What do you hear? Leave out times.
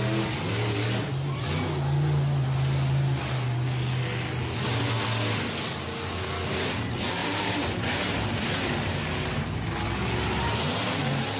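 Monster truck engines running loud and revving hard as the trucks drive across a dirt track.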